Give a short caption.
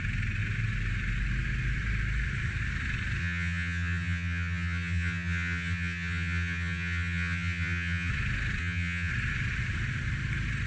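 Can-Am ATV engine running steadily at trail speed, heard from the machine itself, a deep, even rumble.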